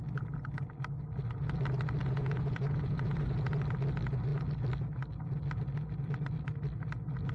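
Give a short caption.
Steady, loud rush and rumble of riding a Xiaomi M365 Pro electric scooter along a path.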